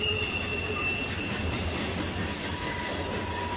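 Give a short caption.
Mixed freight train rolling past close by: the steady rumble of steel wheels on the rails, with wheel squeal coming and going in several high-pitched tones that shift as the cars go by.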